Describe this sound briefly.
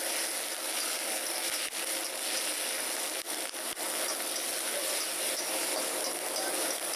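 Green chillies and sliced onion sizzling in hot oil in a wok, stirred with a metal spatula that clicks and scrapes against the pan now and then over the steady sizzle.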